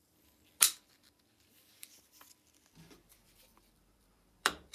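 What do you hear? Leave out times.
Hammer blows on the steel pin of a wooden crank handle, fixing it back onto a grater's crank arm: one sharp blow.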